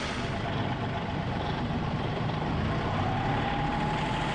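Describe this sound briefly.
John Deere 2038R compact tractor's three-cylinder diesel engine running with the rear PTO engaged, driving a Frontier WC1105 wood chipper with no wood being fed.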